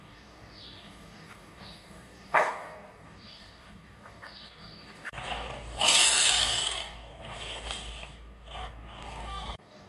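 Recorded animal calls from Google Search's 3D AR animals on a phone: a single dog bark about two and a half seconds in, then from about halfway a tiger growling, with one loud roar followed by softer growls.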